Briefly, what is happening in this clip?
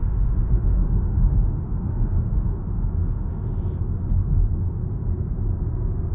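Steady low road and tyre rumble inside the cabin of a Volvo EX30 electric car cruising at about 65 km/h. There is no engine note.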